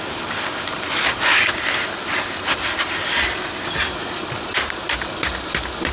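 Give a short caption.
Steel shovel scraping and scooping wet concrete from a wheelbarrow and dropping it into a cardboard form tube for a concrete pier.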